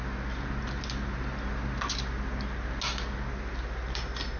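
Small bells on a feather wand cat toy jingling in short shakes, loudest about two and three seconds in, over a steady low hum.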